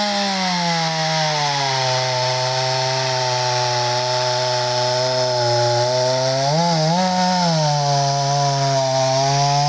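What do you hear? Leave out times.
Stihl MS 250 two-stroke chainsaw with a short bar, cutting a thick tree trunk at full throttle, its pitch dipping and rising as the chain bites into the wood.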